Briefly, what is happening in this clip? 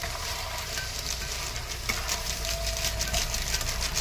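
Chicken curry sizzling in an iron kadhai over a steady low rumble.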